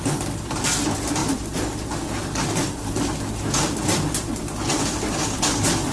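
Fishing boat's engine running steadily under rushing, spraying water, with repeated sharp splashes and slaps as tuna are swung out of the sea and land on the deck.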